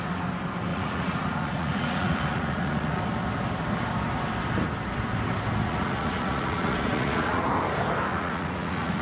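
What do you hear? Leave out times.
Highway traffic.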